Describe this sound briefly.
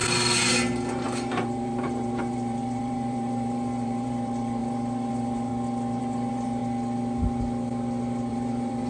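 A small wet saw's diamond blade cuts through a fossilized shark coprolite.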